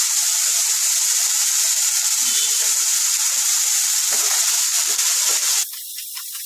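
Chopped vegetables (carrot, beans, onion, tomato) sizzling steadily in a little oil in a nonstick kadai. About five and a half seconds in, the sizzle drops and a spatula stirs and scrapes the vegetables around the pan.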